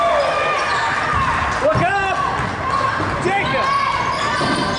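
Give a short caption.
Basketball game in a gym: a basketball being dribbled on a hardwood court, with many short high squeaks and indistinct voices, all echoing in the large hall.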